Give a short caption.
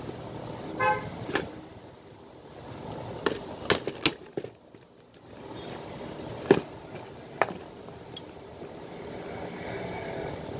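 Hammer blows on a steel spike held against the leather upper of a steel-toe safety shoe: a dozen or so sharp metal strikes at irregular intervals, some in quick pairs, over a steady background hiss.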